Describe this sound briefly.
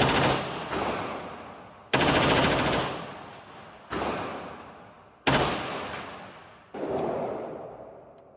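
H&K MP5K 9mm submachine gun firing repeatedly, single shots and short bursts, each crack trailing off in a long echo.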